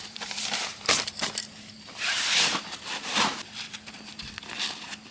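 Nylon backpack and stuff-sack fabric rustling and crinkling as gear is packed into a hiking backpack, with short handling knocks and a longer swishing rustle about two seconds in.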